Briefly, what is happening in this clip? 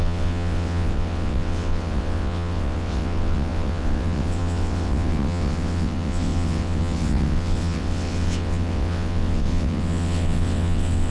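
Steady low rumble of city traffic and riding noise heard from a bicycle moving along a pavement.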